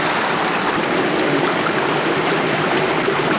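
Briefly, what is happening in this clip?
Shallow rocky stream rushing over stones.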